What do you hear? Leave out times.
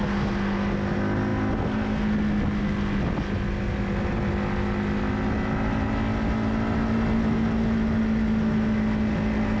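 Yamaha MT-15 V2 motorcycle's 155 cc single-cylinder engine under acceleration, its pitch rising.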